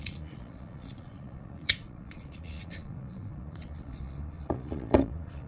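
Victorinox pocket knives being handled, with light scraping and small clicks. There is a sharp click about one and a half seconds in, then two knocks near the end as the knives are laid on a wooden bench.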